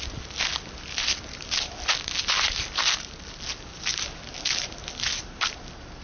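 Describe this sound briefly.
Footsteps in strap sandals on gritty pavement.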